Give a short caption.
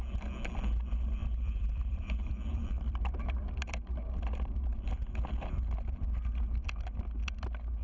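Mountain bike rolling over a dirt singletrack, with a steady low rumble of wind buffeting the handlebar-mounted camera's microphone, tyre noise on the dirt, and scattered clicks and rattles from the bike over bumps.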